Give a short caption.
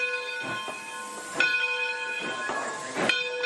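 A 4-4-0 steam locomotive hissing steadily as steam blows from its cylinder cocks.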